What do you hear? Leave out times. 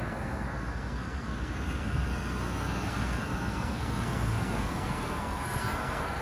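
Street traffic: cars, vans and minibuses running along a busy road, a steady rumble of engines and tyres that swells now and then as vehicles pass.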